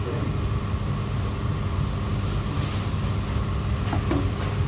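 Steady low rumble of restaurant room noise, with a brief rustling hiss a couple of seconds in and a sharp click near the end.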